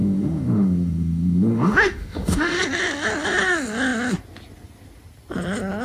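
Annoyed black cat growling low and steady, then rising into a wavering yowl of about two seconds, with a second yowl near the end: an angry warning telling the other cat to stop.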